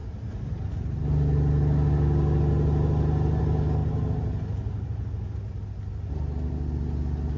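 Semi truck's diesel engine running, heard inside the cab: a steady low engine note that gets louder about a second in, holds, and eases back around five seconds in.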